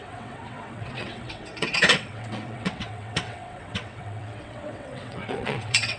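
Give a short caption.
Scattered metallic clinks and knocks of hand tools on pump and pipe fittings during plumbing work.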